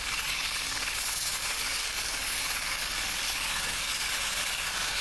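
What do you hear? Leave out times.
Police helicopter's turbine engine spooling up on the ground.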